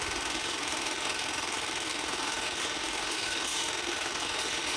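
Film projector running: a steady, rapid mechanical clatter.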